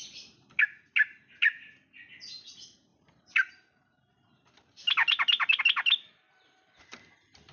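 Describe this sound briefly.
Yellow-vented bulbul calling: scattered short, sharp chirps broken by rapid bubbling chatters.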